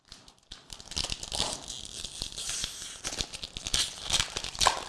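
Foil wrapper of a Dragon Ball Super Card Game booster pack crinkling and tearing as it is ripped open by hand. A dense, crackly rustle starts about a second in.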